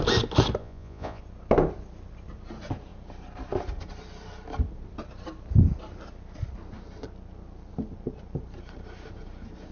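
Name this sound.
cordless drill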